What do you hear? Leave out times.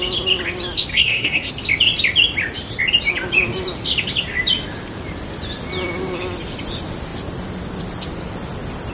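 Summer meadow ambience.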